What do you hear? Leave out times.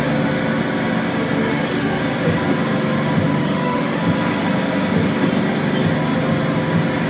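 Boat engine running steadily under load while towing another boat, with the rush of water from the wake.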